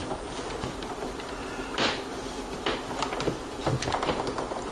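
Scattered clicks and light knocks of a power cord and wires being handled and pulled on a workbench, with one sharp click about two seconds in.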